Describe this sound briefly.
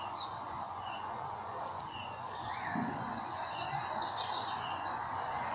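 Forest ambience: a steady insect drone with several birds chirping and calling.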